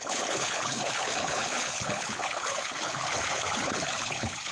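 Water churning and splashing continuously as a dense mass of fish thrashes at the surface of a fish-cage net that is being gathered up.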